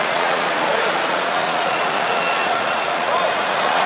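Steady murmur of a large stadium crowd, an even wash of many voices with no single sound standing out.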